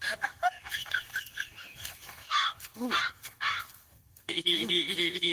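A crow cawing three times, each call rising and falling, after a run of quick warbling bird calls. About four seconds in, a loud, steady pitched buzzing sound starts and holds.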